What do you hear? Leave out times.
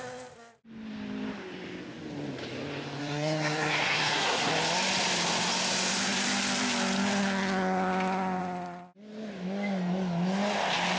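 Rally cars, among them a BMW 3 Series Compact and a Ford Fiesta, driven flat out on a gravel and mud stage. Engines rev high, the pitch climbing and dropping with each gear change and lift. Four abrupt cuts splice one pass onto the next.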